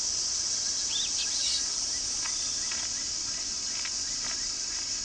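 Rainforest ambience: a steady, high-pitched drone of insects, with a few short chirping bird calls over it.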